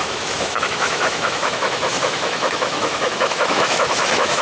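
A retriever dog panting rapidly in quick, even breaths, close by and getting louder toward the end. The dog is excited, eager to retrieve the clays.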